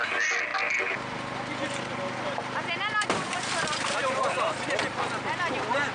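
Steady engine hum of the hydraulic rescue tool's power unit as firefighters cut into a crushed truck cab, with a few sharp cracks from the wrecked cab as it gives way, and voices over it.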